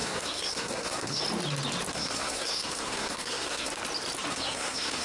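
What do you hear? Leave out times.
Rain falling steadily: an even hiss with the patter of single drops striking, and a few short low calls over it.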